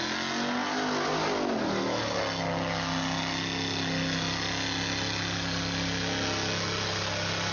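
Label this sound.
buggy engine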